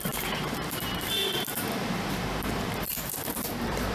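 Thin plastic water bottle crinkling and crackling as it is gripped and turned in the hand, with a cluster of sharp clicks about three seconds in.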